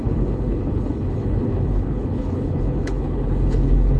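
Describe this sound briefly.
Car cabin noise while driving: steady engine and tyre rumble.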